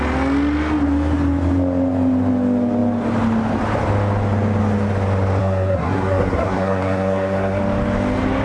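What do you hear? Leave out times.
Car engines on a freeway, their pitch rising under acceleration and falling off several times, over a steady road and wind rumble.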